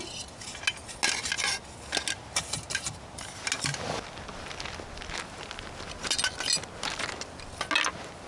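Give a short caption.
Hard-anodized aluminium pots, lid and windshield of a Trangia Storm Cooker knocking and clinking as they are lifted apart and set down, a string of separate knocks, some with a brief metallic ring.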